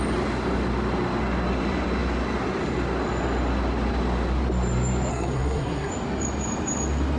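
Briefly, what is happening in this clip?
City street traffic: a steady low rumble of motor vehicles going by.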